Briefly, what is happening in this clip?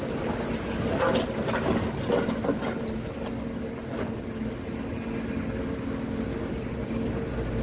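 Hidromek tracked excavator's diesel engine running steadily under load.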